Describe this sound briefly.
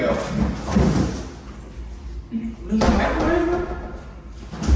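A refrigerator door being opened, with a few sharp knocks and clunks, under low, indistinct talk.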